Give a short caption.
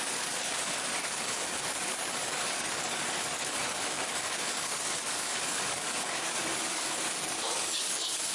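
Noodles sizzling steadily in a wok over a gas burner while being stir-fried.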